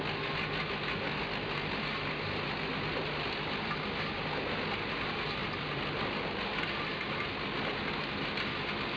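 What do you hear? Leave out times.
Snack packing line running: a steady, rain-like rattle of puffed snacks on a vibratory feeder and dropping into the buckets of a Z-type bucket elevator, over a steady machine hum.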